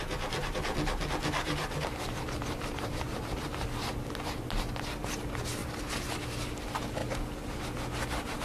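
A paraffin-and-beeswax puck rubbed hard back and forth into trouser fabric along the waistband and seams: a fast, steady run of short, dry scratchy strokes. There is a single sharp click about four and a half seconds in.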